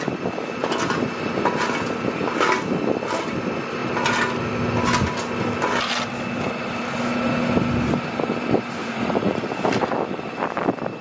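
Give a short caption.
Heavy truck engine idling with a steady hum.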